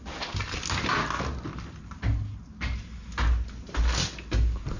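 Footsteps climbing a flight of stairs: a steady series of heavy thuds, about one every half second or so, with scuffing between them.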